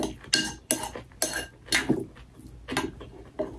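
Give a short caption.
Metal spoon clinking and scraping against a ceramic bowl while mixing rice.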